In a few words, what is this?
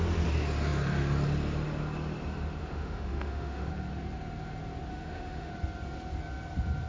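level crossing alarm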